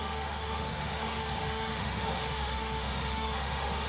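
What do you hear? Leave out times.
Eagle 9700 wheel trencher running steadily as it digs, with other heavy equipment working alongside.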